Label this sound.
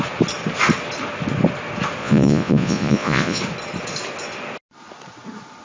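dog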